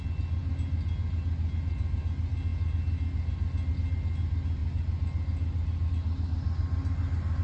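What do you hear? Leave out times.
Amtrak train led by a GE P42 diesel locomotive, a steady low rumble with faint steady tones above it.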